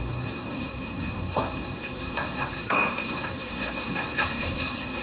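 Tempura frying in oil in a pan with a faint sizzle, while a utensil taps against the pan and plate in a few light clicks; one sharp clink about three seconds in is the loudest sound.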